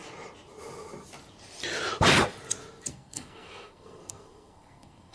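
Hand chisel paring wood out of a door-hinge rebate: quiet scraping with a few small clicks, broken by a loud short hissing burst about two seconds in and a shorter one near the end.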